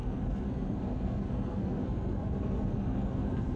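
Semi truck's diesel engine and tyre noise heard inside the cab while driving: a steady low drone.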